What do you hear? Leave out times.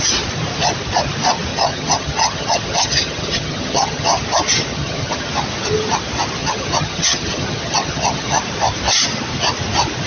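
Fineliner pen hatching on kraft paper.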